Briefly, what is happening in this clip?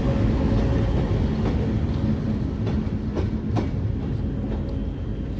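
Train running on the track.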